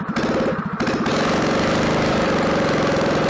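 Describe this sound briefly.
Freshly rebuilt EZGO golf cart gas engine on a test stand, cranked over by its starter-generator and sputtering a few times.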